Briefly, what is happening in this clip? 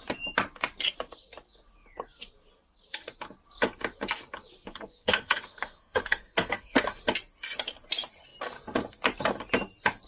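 Irregular metallic clicks and knocks from a Lambretta gearbox part being worked loose by hand from its shaft, some in quick rattling runs.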